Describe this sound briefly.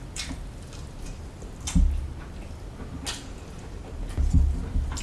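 Close-miked eating sounds: wet lip and tongue smacks as mouthfuls of rice are chewed, scattered irregularly.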